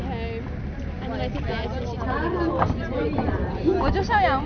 Castello, Venezia, Italie - People Arsenale
People at the Biennale Arsenale bar, Zoom H6
Venezia, Italy, 22 October